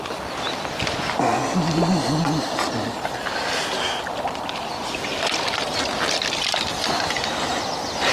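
Sharp clicks and knocks of a carbon fishing pole and tackle being handled at the bankside. The two loudest clicks come about a second apart near the end.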